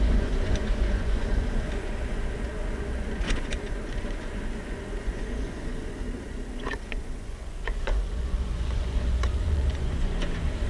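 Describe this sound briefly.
Steady wind and road rumble on a bicycle-mounted camera riding alongside a queue of slow-moving cars and a bus, with a few sharp clicks and rattles from the bike.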